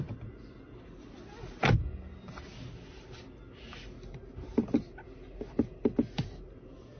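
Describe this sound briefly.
Clicks from the door controls of a 2021 Kia Optima.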